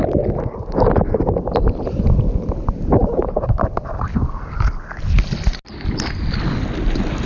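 Sea water splashing and sloshing against a camera held at the surface among breaking surf, with many irregular sharp splashes and wind buffeting the microphone. The sound drops out briefly about five seconds in.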